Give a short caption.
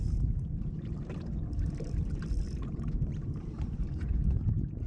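Wind rumbling on the microphone and water washing against a bass boat's hull on choppy lake water.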